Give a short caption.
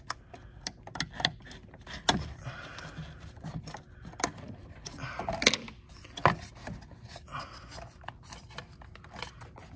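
A small pick and fingers working at a tiny retaining clip on an engine intake: irregular light clicks, taps and scrapes of metal on plastic.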